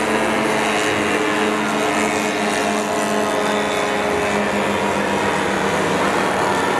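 Several radio-controlled scale WWI model airplanes flying overhead, their engines and propellers making a steady drone whose pitch drifts slightly as they manoeuvre.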